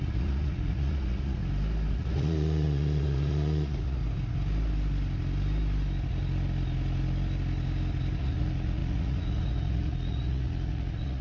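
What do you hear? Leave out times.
Suzuki GSX-R1000R's inline-four engine running at low, steady revs.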